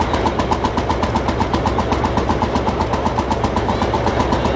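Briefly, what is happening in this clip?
Vintage tractor engine running steadily with a fast, even firing beat.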